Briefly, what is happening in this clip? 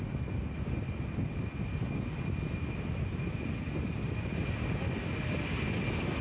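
The turbofan engines of a C-5M Super Galaxy running at takeoff power during the takeoff roll: a steady low rumble with a thin, steady high whine above it.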